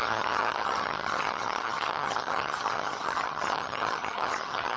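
Audience applauding steadily, many hands clapping together; it cuts off suddenly at the end.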